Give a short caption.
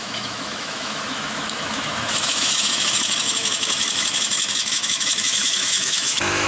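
A belt-driven wood lathe turning a wooden disc.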